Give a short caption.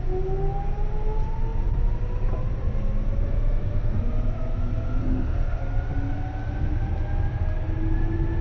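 Seibu 2000 series electric train accelerating, heard from inside the car: the traction motors and gears whine in several tones that climb steadily in pitch as it picks up speed, over a steady low rumble of the wheels on the track.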